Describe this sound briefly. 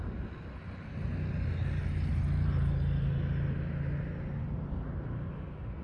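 CSX intermodal freight train rolling past with steady wheel and rail noise.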